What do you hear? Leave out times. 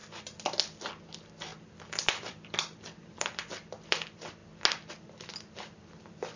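Thick clay-mixed slime being kneaded and stretched by hand, giving sharp sticky pops and crackles.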